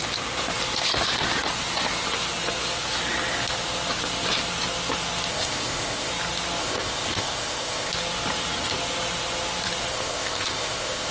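Light handling noises of paper and card: foam adhesive dimensionals being peeled off their backing sheet and pressed onto a die-cut cardstock label. A quick cluster of small clicks and rustles comes in the first couple of seconds, then sparse single ticks.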